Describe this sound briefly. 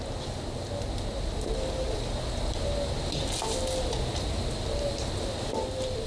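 A spoon scraping and knocking against a metal pan as thick peanut milk fudge is scraped out into a metal baking tray.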